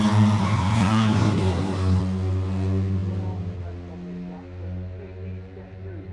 british motorcycle grand prix 2022 ... moto three qualifying two ... outside of copse ... dpa 4060s clipped to bag to zoom h5 ...